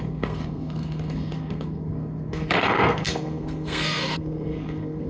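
Cordless drill given two short trigger pulls: a loud burst of the motor about two seconds in, then a shorter spin-up and wind-down a second later. Light handling clicks come before them.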